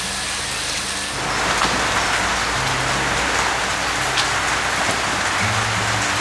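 Steady rain falling, a little louder from about a second in.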